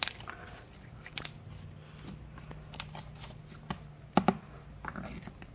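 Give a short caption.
Slime being squeezed and stretched by hand, giving irregular sharp clicks, pops and crackles.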